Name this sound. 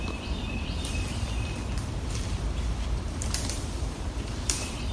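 bird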